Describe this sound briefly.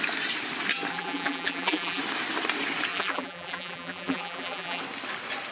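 Chicken pieces deep-frying in hot oil in a large wok, with a steady loud sizzle and a spatula stirring through them.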